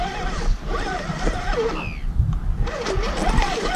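Spinning reel being cranked, its gears whirring in a pitch that rises and falls with each turn of the handle as a fish that is still pulling is wound in.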